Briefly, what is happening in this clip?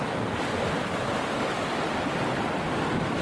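Small ocean waves breaking and washing up on a sandy shore: a steady rushing surf that swells and eases gently.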